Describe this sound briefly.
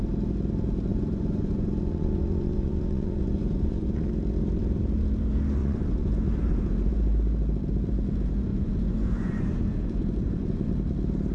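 Vespa PX 150's two-stroke single-cylinder engine running through a DRC Victory racing exhaust, its note rising and falling gently.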